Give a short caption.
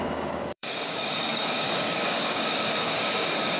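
Military jet engines running at idle: a steady rush with a high-pitched turbine whine.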